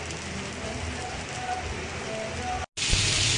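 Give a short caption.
Meat patties frying in a cast iron skillet with a quiet sizzle.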